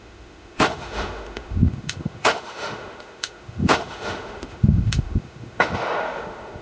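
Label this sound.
pistol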